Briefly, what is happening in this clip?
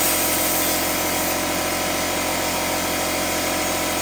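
Air compressor running steadily, with a few short hisses of compressed air from a blow gun blowing dust out of holes drilled in concrete for epoxy-set rebar.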